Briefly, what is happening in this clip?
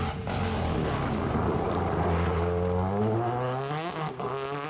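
Rally cars on a closed stage passing one after another, engines revving hard through the gears, the pitch climbing and dropping back with each shift. Several separate cars are heard in turn.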